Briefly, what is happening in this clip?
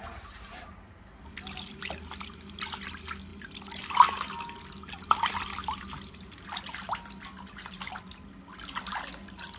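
Water splashing and dripping as raw legs of lamb are rinsed in an enamel basin of water and lifted out streaming.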